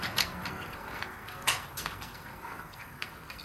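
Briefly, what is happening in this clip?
Oiled main bearing cap bolts on a Chevy 350 small-block being handled and started by hand in the caps: a rustle of handling.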